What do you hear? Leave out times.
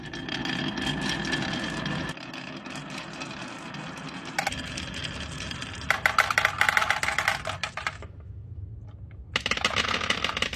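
Many marbles clattering and rolling down a wooden wavy-groove marble-run track and dropping into a plastic toy truck's bin. The clatter comes in several bursts with short pauses between them.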